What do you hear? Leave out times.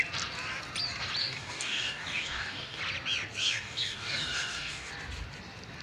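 Birds chirping: a string of short, quickly rising and falling calls, one after another, through the whole stretch.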